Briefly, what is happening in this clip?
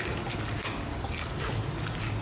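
Metal spoon mixing raw ground pork with cellophane noodles and seasonings in a ceramic bowl.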